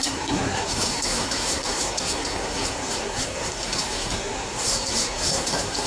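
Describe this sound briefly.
Spoon stirring washed barnyard millet into a pan of water: light scattered scrapes and ticks over a faint steady hiss.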